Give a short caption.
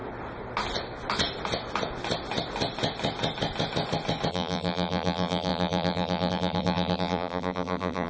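Weed-eater two-stroke engine converted to run on compressed air, chuffing in sharp pulses as a solenoid valve, timed by a reed switch, blasts air into the cylinder and the air is exhausted each stroke.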